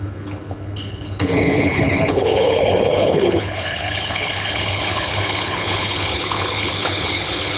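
Fully automatic coffee machine dispensing into a paper cup. A low hum gives way, about one and a half seconds in, to the louder run of the machine, rougher for a second or so, then settling into a steady hissing, liquid-filling sound.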